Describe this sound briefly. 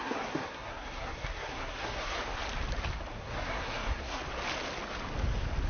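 Open-sea waves washing and splashing along a sailboat's hull under way, with a few sharper splashes.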